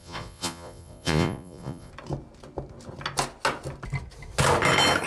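Steel flat pry bar tapping, clicking and scraping as it is worked under the rim of a self-rimming sink to break it free of its caulk seal against the countertop. A sharp knock about half a second in, and a longer scraping stretch near the end.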